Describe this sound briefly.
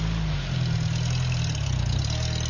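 UAZ-469 jeep's engine running just after starting as the jeep pulls away.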